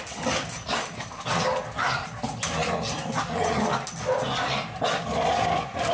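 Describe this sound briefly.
Two pit bulls growling as they bite and tug on a hanging rubber tyre, with many short knocks and scuffs throughout.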